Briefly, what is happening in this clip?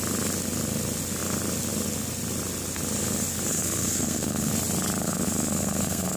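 A domestic cat purring quietly and steadily in an even, repeating pulse as it settles to nap.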